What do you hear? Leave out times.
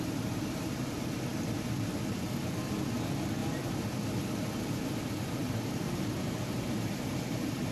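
Steady rumbling noise from the stovetop as braising liquid boils hard in an enamelled cast-iron skillet on a gas burner.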